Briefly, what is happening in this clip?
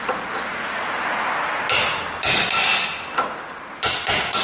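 Hammer driving a chisel against the old wheel-bearing inner race on a VAZ-2110 front hub held in a vise. Repeated sharp steel-on-steel blows come in quick bursts of several strikes with short pauses between, each ringing briefly, as the race is knocked off the hub.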